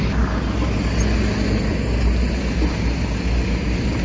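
Steady low rumble of motor vehicle noise, with an even hiss above it and no distinct events.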